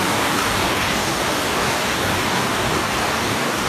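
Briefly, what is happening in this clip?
Steady rushing of a waterfall and rapids pouring over rock, even and unbroken throughout.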